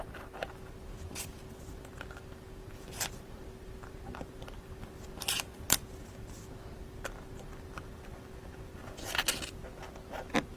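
Strips of metal stapler staples being handled and fitted together: scattered light clicks and taps, with a few short scrapes of staple strips sliding against each other, the two loudest a little under halfway through and about three quarters of the way in. A faint steady hum runs underneath.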